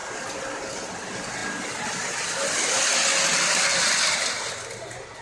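A model train running on the display layout, its running noise swelling to a peak about three and a half seconds in and then fading.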